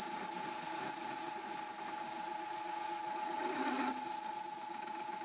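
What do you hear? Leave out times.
Metal lathe running and turning a rusted steel part while the cutting tool takes a pass to remove the rust, with a steady hum and a high whine from the cut.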